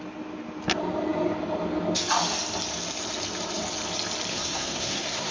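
Two eggs frying in hot oil in a steel pan, sizzling with a steady hiss that turns much louder about one and a half seconds in. A short click comes about half a second in.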